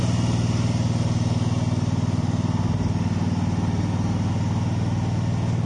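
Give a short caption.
Feucht OB100 self-propelled fruit pickup machine running steadily, its engine note even throughout, with the clatter of its brush roller and conveyor.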